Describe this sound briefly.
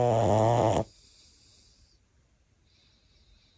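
Loud snoring.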